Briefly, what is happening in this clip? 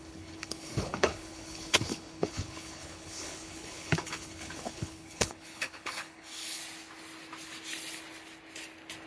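Scattered clicks, taps and knocks of someone climbing into an SUV's cabin and handling the interior.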